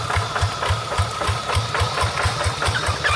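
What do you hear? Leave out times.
Two-wheel hand tractor's single-cylinder diesel engine running with a fast, even chugging as the cage-wheeled tractor is worked through mud.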